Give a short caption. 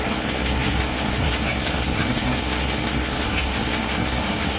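Tractor engine running steadily, powering a boom-mounted hydraulic brush trimmer whose cutter head is working through brush and undergrowth.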